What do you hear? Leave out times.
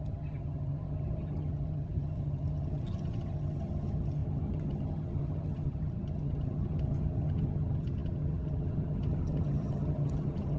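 Car's engine and road noise heard from inside the cabin.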